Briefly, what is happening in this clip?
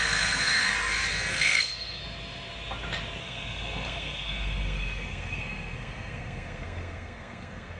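Table saw rip-cutting a wood board lengthwise into an inch-and-a-half strip. The motor runs.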